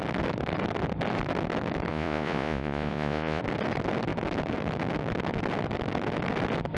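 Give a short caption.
Steady wind rush on the microphone while a Royal Enfield Meteor 350 cruises at an even road speed, its single-cylinder engine running underneath the wind.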